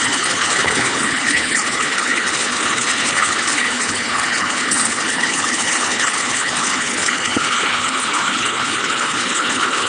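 Steady running noise of a vacuum filtration setup, suction drawing acetone extract through a Büchner funnel, with two faint ticks about halfway through.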